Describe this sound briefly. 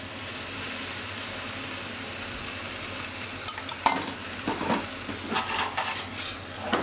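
Sliced pork and onion sizzling in a frying pan while a spatula stirs them.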